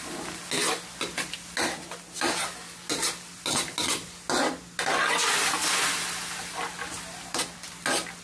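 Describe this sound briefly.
Metal spatula stirring and scraping in a metal wok, with many sharp clinks of metal on metal, over sauce sizzling.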